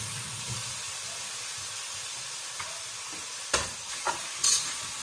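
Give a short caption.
Food frying in hot oil on a gas stove.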